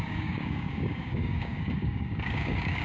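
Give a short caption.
Diesel tractor engine, a Farmtrac Champion, running steadily under load as it pulls a tillage implement across the field.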